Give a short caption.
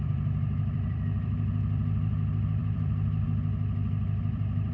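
Ford E350's 7.3 L PowerStroke V8 turbo diesel idling steadily through its dual 5-inch exhaust, just after a rev.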